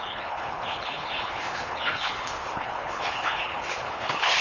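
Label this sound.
plastic wrap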